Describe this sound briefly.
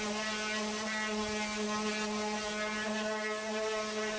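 Two electric sanders running together on fiberglass body panels: a steady whine with a separate lower hum under it.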